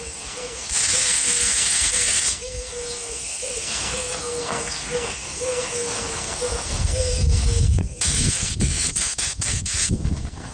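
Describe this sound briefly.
Compressed-air gravity-feed spray gun spraying gold paint, a loud hiss in separate bursts as the trigger is pulled and let go, with quieter gaps between.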